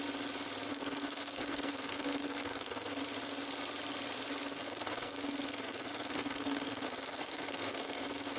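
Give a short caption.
Industrial embroidery sewing machine stitching cord onto fabric.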